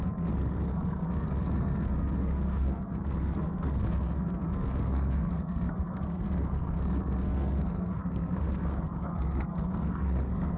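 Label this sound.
vehicle interior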